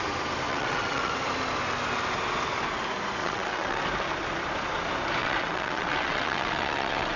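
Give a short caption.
The diesel engine of a MAN F90 35.372 8x8 truck running.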